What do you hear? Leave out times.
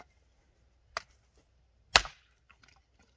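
Hatchet splitting kindling on a wooden stump chopping block: a long run of sharp, irregularly spaced chops, some much louder than others.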